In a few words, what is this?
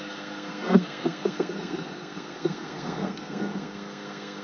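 camera handling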